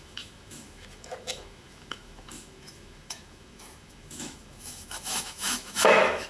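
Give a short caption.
Cleaver chopping through eggplant onto a wooden chopping block.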